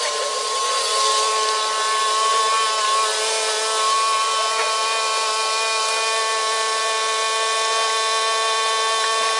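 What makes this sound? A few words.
motor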